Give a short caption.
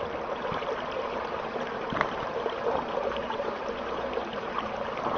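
Small rocky waterfall on a mountain stream, water running steadily over the rocks.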